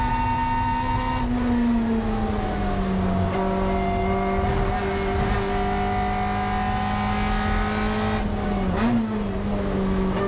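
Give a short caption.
Toyota KE70 Corolla's 4A-GE twin-cam four-cylinder engine running hard at high revs, heard from inside the stripped race cabin. Its note climbs slowly through long pulls.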